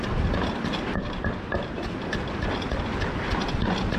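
Irregular clicks and knocks of kitchen utensils during food preparation, a few a second, over a steady hiss of heavy rain.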